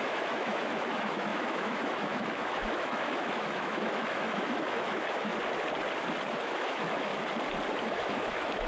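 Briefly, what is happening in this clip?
Shallow river running over a stony riffle: a steady babbling rush of water.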